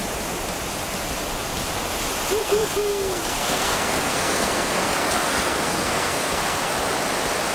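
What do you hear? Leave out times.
Ocean surf breaking and washing up the beach, a steady rushing noise.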